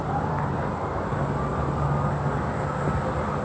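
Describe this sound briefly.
Outdoor ambience.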